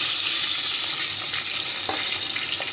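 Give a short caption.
Hilsa fish steaks sizzling steadily as they fry in hot oil in a metal pan.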